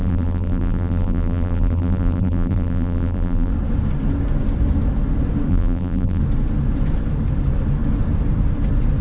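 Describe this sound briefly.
A van driving at highway speed, heard from inside the cabin: a steady low rumble of road and engine noise.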